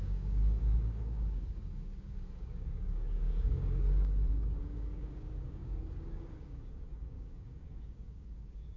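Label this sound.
car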